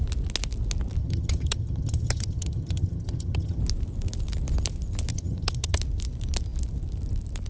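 Wood campfire crackling, with many irregular sharp pops and snaps from the burning logs over a low rumble.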